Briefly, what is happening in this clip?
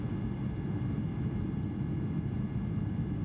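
Steady cabin noise inside a Boeing 737-800 airliner on final approach with its flaps extended: a low, even rumble of engines and rushing air, with several faint steady high-pitched tones over it.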